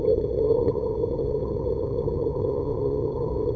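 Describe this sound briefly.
Muffled underwater sound of a swimming pool picked up by a submerged camera.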